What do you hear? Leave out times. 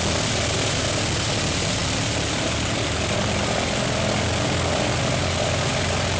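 Grumman S-2 Tracker's two Wright R-1820 nine-cylinder radial engines running steadily during a ground run, propellers turning, with a fast, even low throb.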